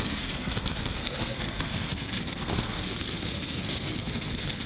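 Wind blowing across the microphone at sea: a steady, loud noise with no breaks.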